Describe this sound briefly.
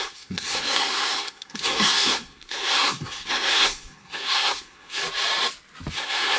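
A broom sweeping a wooden plank floor.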